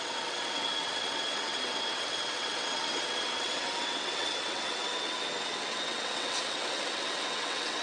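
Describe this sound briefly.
EMD diesel locomotives hauling a loaded coal train under heavy throttle, engines running hard, with steady high-pitched squealing tones over the noise.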